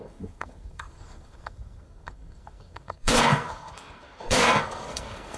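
Two shotgun shots about a second and a quarter apart, each sudden and loud with a short ringing tail. Fainter, sharp ticks come before them.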